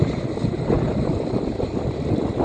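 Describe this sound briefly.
A small engine running steadily.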